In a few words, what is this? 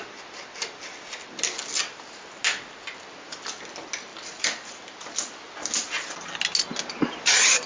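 spray paint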